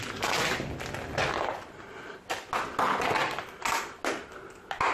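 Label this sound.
footsteps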